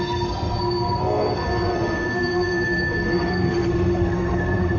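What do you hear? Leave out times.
BNSF covered grain hopper cars of a freight train rolling across a steel railroad bridge, their steel wheels squealing in several steady high tones over a continuous low rumble.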